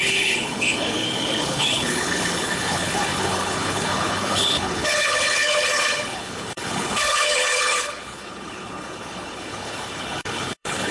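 Street traffic with vehicle horns: a short high toot near the start, then two longer horn blasts about five and seven seconds in, over the steady noise of passing vehicles. The sound drops out for an instant past eleven seconds.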